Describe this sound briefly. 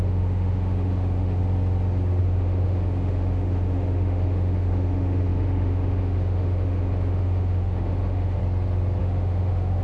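Piper PA-28's piston engine and propeller running steadily as the plane climbs away after takeoff, a loud, even drone heard inside the cabin.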